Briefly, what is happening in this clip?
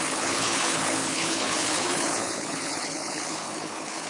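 Several dirt-track racing karts running at speed, their small engines' whine swelling and fading as the karts pass by and go round the oval.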